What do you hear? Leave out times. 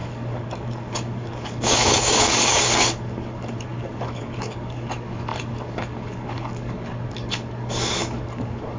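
Instant ramyun noodles being slurped and eaten.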